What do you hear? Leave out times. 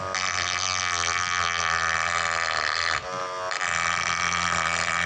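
Small electric motor salvaged from a hair clipper, driving a burr bit as a homemade engraving drill. It whines steadily, and the bit grinds into a wooden board in three spells with short breaks between them.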